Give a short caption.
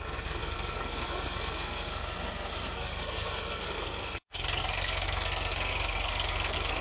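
Powertrac Euro 47 tractor's diesel engine running steadily as it pulls a puddler and leveler through flooded paddy mud.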